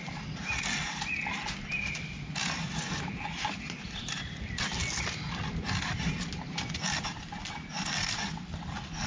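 A bushcraft knife blade pulled like a drawknife along a branch, shaving off bark and wood in a series of short rasping strokes, roughly one a second.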